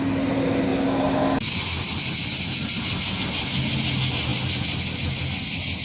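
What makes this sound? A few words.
insects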